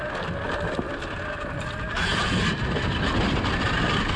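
Surron Ultra Bee electric dirt bike riding over a rocky dirt trail: its electric motor gives a steady whine for the first two seconds over the rattle of the chain and suspension and tyres on stones. About two seconds in there is a brief hiss, and then the knocking of the wheels over rocks gets louder.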